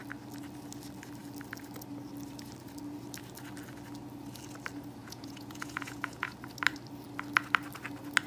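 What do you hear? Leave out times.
A stoat licking and chewing leftover food off a plastic lid, making short sharp mouth clicks.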